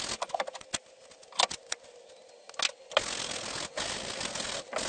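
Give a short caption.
Hand wire brush scrubbing rust off a steel double bit axe head clamped in a vise, in runs of scratchy strokes broken by short pauses.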